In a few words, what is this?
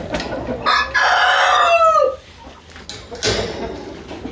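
rooster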